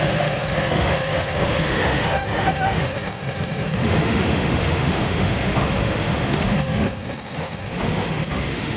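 Steam-hauled passenger train rolling slowly past, the locomotive and coach wheels running on the rails with a high metallic squeal that comes and goes, heaviest in the first half and again just past the middle, with a few clanks. The noise slowly fades as the train draws away.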